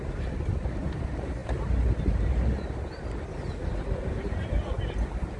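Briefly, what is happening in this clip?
Wind buffeting the microphone in uneven gusts, over an indistinct murmur of distant voices.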